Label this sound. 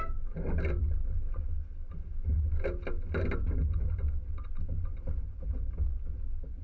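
horn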